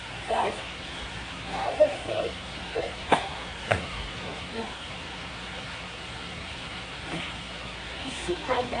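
Short, indistinct bits of talk from people in a small room, over a steady hiss, with two sharp clicks near the middle.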